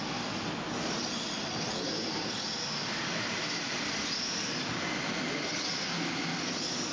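Several rear-wheel-drive RC drift cars running together: the cars' electric motors whine, rising and falling in pitch again and again, over a steady hiss and squeal of hard drift tyres sliding on the track.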